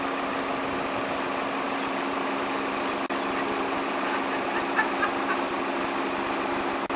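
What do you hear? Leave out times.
Truck-mounted crane's engine and hydraulic drive running steadily at raised revs with a droning whine.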